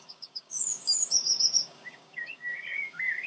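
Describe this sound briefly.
Songbirds singing.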